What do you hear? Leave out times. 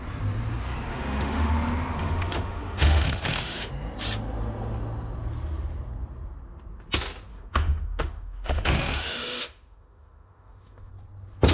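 Knocks and clatter of tools and metal parts as a Husqvarna 61 chainsaw is taken apart, with a cordless drill-driver used on its screws.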